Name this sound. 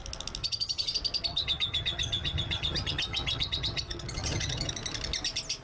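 lovebird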